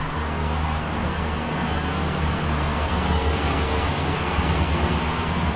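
A steady low mechanical hum, like a machine running, unchanged throughout.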